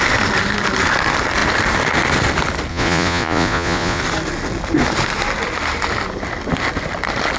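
Thin plastic carrier bag rustling and crinkling close to the microphone, with irregular crackles that ease off somewhat after about six seconds.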